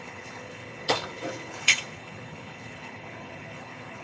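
Two sharp clacks about a second apart, the second louder, then a faint tick near the end: a wooden spatula and wok knocking as cooked food is scraped out of the wok onto a plate.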